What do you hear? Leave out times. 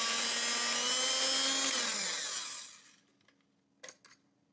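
Electric hand mixer whipping egg whites into stiff meringue.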